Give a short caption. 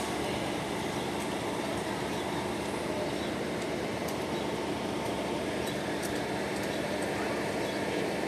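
Fire department ladder truck's engine idling, a steady even rumble with a constant low hum.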